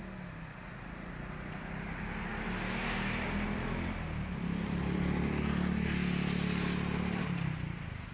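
Motor vehicles passing on the road close by: engine and tyre noise swells and fades twice, a smaller pass about two and a half seconds in and a louder one a little past the middle that dies away near the end.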